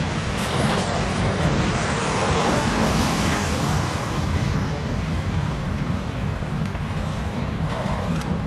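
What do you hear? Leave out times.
Freight train of covered hopper cars rolling past at close range: a steady low rumble of steel wheels on the rails.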